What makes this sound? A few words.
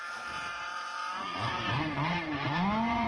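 chainsaw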